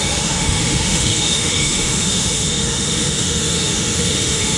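Hose-fed brazing torch burning with a steady hiss, its flame heating a copper line-set joint on an air conditioner's brass service valve for brazing.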